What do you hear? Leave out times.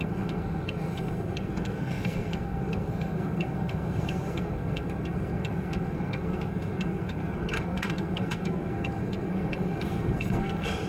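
Steady road noise of a car driving on a wet road, heard from inside the cabin.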